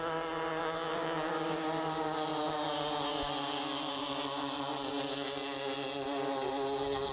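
Two racing long-tail boats running flat out side by side. Their engines give a loud, steady high-revving note that holds its pitch with a slight warble.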